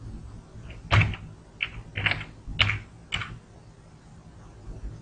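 Computer keyboard keys being typed: about half a dozen separate keystrokes over roughly two and a half seconds, starting about a second in.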